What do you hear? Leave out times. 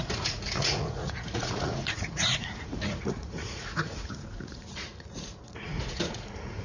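Two small dogs, a Shih Tzu and a Shih Tzu–Pomeranian cross, play-fighting: growling in quick short bursts.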